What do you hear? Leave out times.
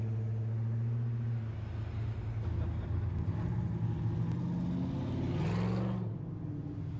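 Engines of classic Chevrolet pickup trucks idling and running steadily as a slow line of them drives past one after another.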